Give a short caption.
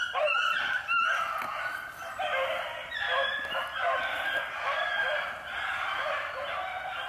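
Pack of young beagles baying together on a rabbit's trail.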